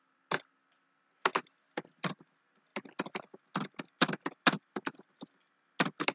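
Typing on a computer keyboard: a run of sharp key clicks in quick, irregular groups. It starts about half a second in and stops shortly before the end.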